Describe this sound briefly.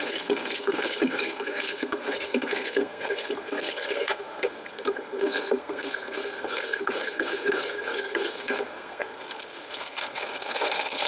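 Diamond sharpening stone of a KMFS Rival guided sharpener scraping along a steel knife blade in quick repeated strokes, with light clicks and taps.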